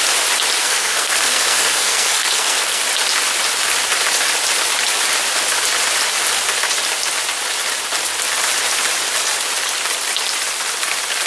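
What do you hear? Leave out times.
Floodwater rushing past and over a low-level river bridge.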